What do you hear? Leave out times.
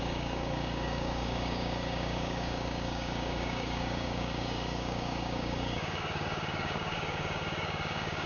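Norwood LumberMate LM29 portable bandsaw mill running, its engine driving the band blade through a log in a steady mechanical drone.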